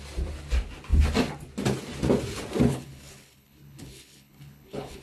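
Cardboard parcel being handled and cut open: a few short knocks and rustles in the first three seconds, then quieter fiddling with the packing.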